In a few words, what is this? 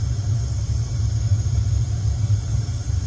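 rumble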